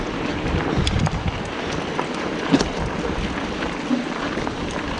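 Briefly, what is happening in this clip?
Riding noise from a mountain bike on a dirt trail.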